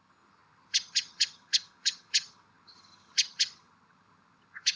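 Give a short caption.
Common blackbird calling.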